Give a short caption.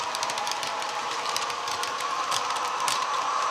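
Sound from a Bachmann model Class 70 locomotive's DCC sound decoder, playing a steady diesel engine drone through a small megabass speaker. Many sharp irregular clicks from the model wagons' wheels on the track run through it.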